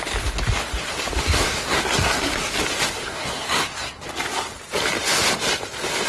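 Rustling, crinkling handling noise of a stiff fabric awning bag being folded and rolled up lengthways by hand, in uneven scuffs and crinkles.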